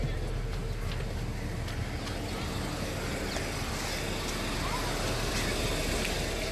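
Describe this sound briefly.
Steady low rumble of road traffic and vehicle engines.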